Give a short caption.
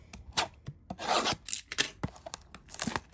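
Foil trading-card packs and the cards inside them handled and opened by hand.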